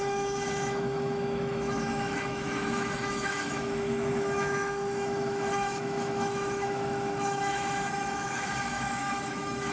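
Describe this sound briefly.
Spindle motors of a double-head CNC router running steadily at speed, driven at 400 Hz by their inverter: one constant whine with a ladder of overtones, over a rushing machine noise.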